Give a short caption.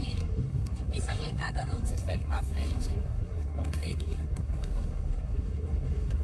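Steady low rumble of a car driving along a road, heard from inside the cabin, with a voice over it in stretches.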